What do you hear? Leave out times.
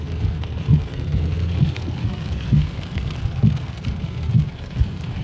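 Heavy rain falling on a car's roof and windscreen, heard from inside the cabin.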